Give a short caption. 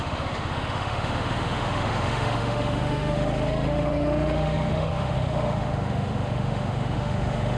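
Royal Enfield Hunter 350's single-cylinder engine running as the motorcycle rides through city traffic.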